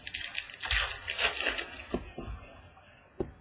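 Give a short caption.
Baseball trading cards being handled and slid against one another.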